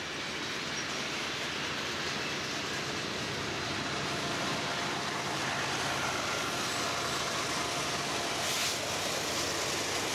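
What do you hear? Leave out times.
BNSF freight train rolling past at trackside, its wheels clacking steadily over the rails.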